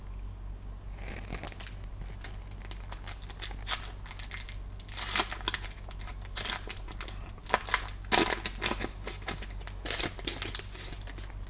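Foil wrapper of a trading-card pack being torn open and crinkled by gloved hands: a run of crackles and rips starting about a second in, loudest about five and eight seconds in.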